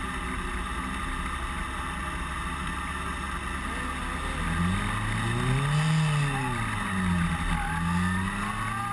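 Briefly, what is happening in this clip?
Small open-wheel dirt-track race car's engine heard from on board, over a steady rush of engine and wind noise.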